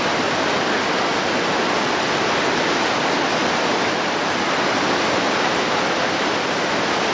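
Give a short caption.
Fast whitewater rapids on the Niagara River rushing past the bank: a loud, steady wash of water noise that never lets up.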